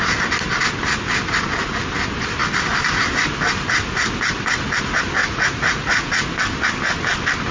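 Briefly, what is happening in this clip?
Pastel pencil scratching across pastel paper in quick, short, repeated strokes while fine hairs are drawn into a cat's ear.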